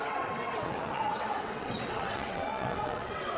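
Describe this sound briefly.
Basketball being dribbled on a hardwood gym floor amid echoing crowd voices, with sneakers squeaking briefly and often on the court.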